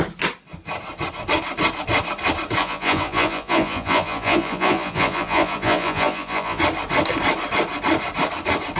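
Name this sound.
fretsaw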